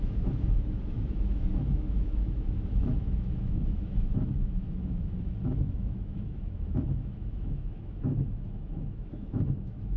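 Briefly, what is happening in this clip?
Steady low rumble of road and tyre noise inside an Acura MDX's cabin, driving on rain-soaked roads.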